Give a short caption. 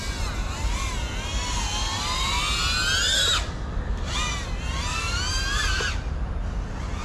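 FPV quadcopter's brushless motors whining, the pitch climbing and dropping with the throttle in repeated bursts.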